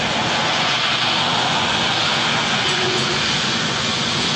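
Jet engines of an Airbus A320-family airliner during its landing rollout on the runway: steady, loud engine noise that swells slightly about a second in.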